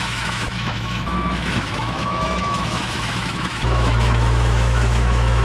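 Compact tractor engine running under load while its front mulcher grinds brush. About three and a half seconds in, the sound changes abruptly to a louder, closer Kubota tractor engine running steadily.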